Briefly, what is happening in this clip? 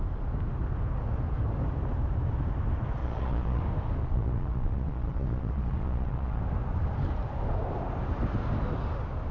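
Steady road and wind rumble of a moving car on a city street, with passing traffic swelling now and then.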